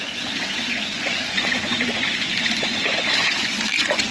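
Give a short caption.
Water trickling and sloshing against a fishing kayak, with scattered sharp clicks and knocks.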